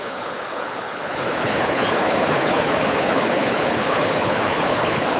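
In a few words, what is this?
ocean surf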